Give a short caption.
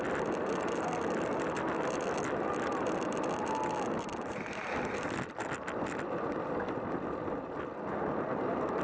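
Road bicycles racing in a pack: a steady rush of wind and tyre noise.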